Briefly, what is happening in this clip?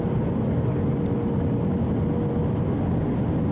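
Steady in-cabin drone of an Airbus A320 on final approach with flaps extended: engine noise and rushing airflow, with a steady tone running through it.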